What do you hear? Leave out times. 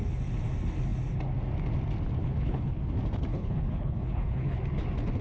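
Wind rushing over the microphone of a camera on a road bike descending at speed: a steady, loud low rumble.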